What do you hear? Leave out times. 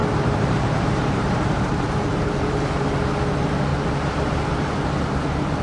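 Steady drone of an offshore service vessel's engines and onboard machinery running close by.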